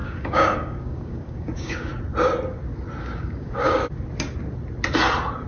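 A man breathing hard and faint, in short sharp breaths about once a second, as he works through a set of heavy seated dumbbell shoulder presses.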